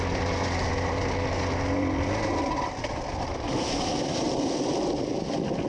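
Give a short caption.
Motoland XR250 Enduro's single-cylinder 250 cc engine running steadily as the bike rides over gravel.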